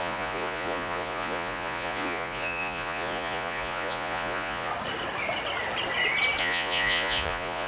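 River water running steadily over rocks, with birds calling over it: a few single chirps, then a quick run of chirps about six to seven seconds in.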